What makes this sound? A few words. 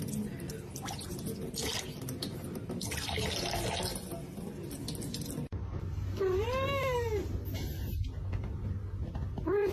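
water tap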